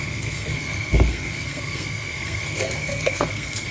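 Hands picking through a pile of wet leaves and catch on a concrete floor: faint rustles and small clicks, with one thump about a second in, over a steady low hum and a steady high tone.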